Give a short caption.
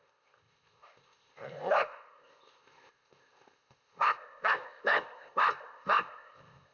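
Golden cocker spaniel barking in alarm at a cardboard cutout: a couple of sharp barks, a single one.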